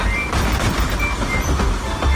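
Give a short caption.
Narrow-gauge passenger train cars rumbling and clattering over the rails, heard from an open car, with a continuous low rumble and irregular wheel clicks.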